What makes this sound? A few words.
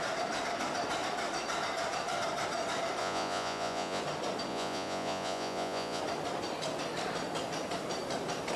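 steam train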